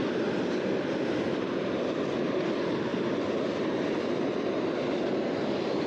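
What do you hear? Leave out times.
Steady rush of heavy river current pouring over a rocky riffle, the river running high with water released from the dam upstream.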